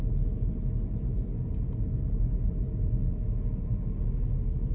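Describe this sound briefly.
Car interior noise while driving slowly at about 20 mph: a steady low rumble of engine and tyres with a faint steady hum.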